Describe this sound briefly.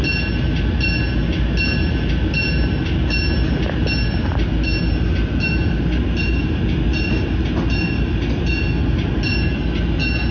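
Sound-equipped model railroad locomotive running.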